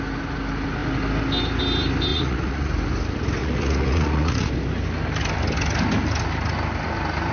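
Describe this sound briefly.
Heavy diesel engines idling steadily.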